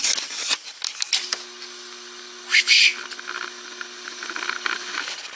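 An arrow is shot from a handmade Osage-and-bamboo bow at a 3D deer target. A few light clicks of arrow handling come first, then a short sharp burst about two and a half seconds in as the arrow is loosed and strikes. A steady low hum runs under it from about one and a half seconds in until past five.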